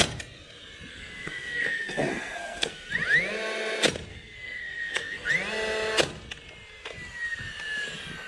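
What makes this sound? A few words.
nail gun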